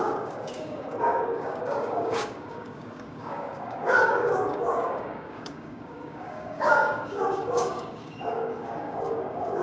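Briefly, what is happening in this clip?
Shelter dogs barking in bouts.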